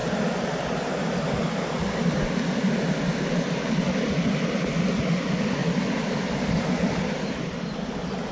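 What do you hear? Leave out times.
A small creek's water running steadily.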